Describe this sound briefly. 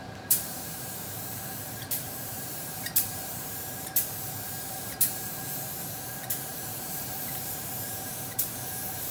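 DeVilbiss SRi Pro Lite spray gun hissing with compressed air as it sprays clear leather lacquer in passes.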